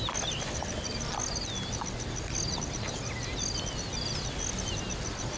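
Birds calling in the bush: a steady series of short high chirps and repeated downward-swooping whistles, with scattered short clicks and snaps.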